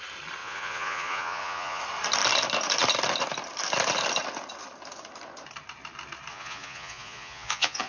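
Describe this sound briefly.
Large batches of glass marbles and small balls rolling and clattering down a perforated-board slope, a dense rattle of clicks that comes in several waves with quieter gaps between them.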